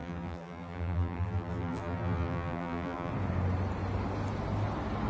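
Road traffic: a motor vehicle's low engine hum swells about a second in and holds steady over general street noise.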